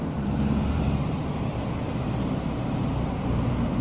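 Race convoy cars, team cars and official cars, driving past close by: a steady rumble of engines and tyre noise.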